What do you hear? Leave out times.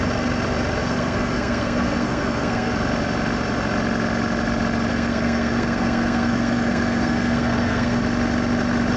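BMW F650 GS motorcycle engine accelerating.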